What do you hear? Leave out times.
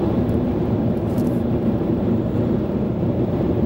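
A car driving at motorway speed, heard from inside the cabin: a steady low rumble of engine, tyres and wind with an even hum.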